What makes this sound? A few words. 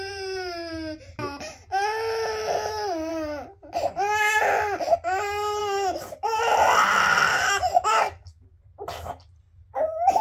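baby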